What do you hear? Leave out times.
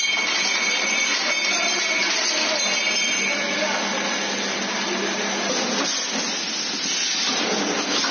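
PET bottle blow moulding machine running.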